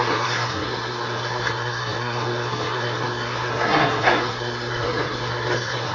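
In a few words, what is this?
wood lathe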